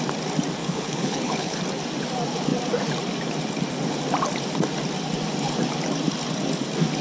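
Spinning reel being cranked during a lure retrieve: a steady soft whirr with a few faint clicks scattered through it.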